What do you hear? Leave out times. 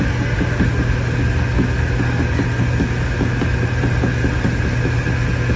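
Steady hum of an electric stall fan running, with faint, irregular small knocks and rustles.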